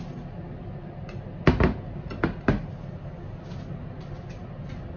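Two ceramic plates set down on a kitchen countertop: four short knocks about two seconds in, over a steady low background hum.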